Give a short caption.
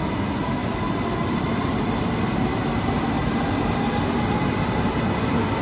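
E2 series Shinkansen pulling away from an underground platform and accelerating, its traction motors whining in several rising pitch glides over a steady rumble that grows louder.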